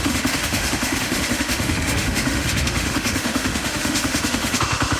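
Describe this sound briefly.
Kentavr MB 1010DE-6 walk-behind tractor's single-cylinder 10 hp diesel engine running steadily while the machine drives along, with a fast, even firing beat.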